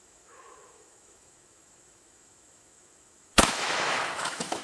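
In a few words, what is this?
shotgun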